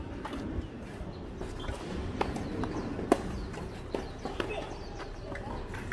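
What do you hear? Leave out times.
Tennis ball knocks on a clay court: a few sharp hits.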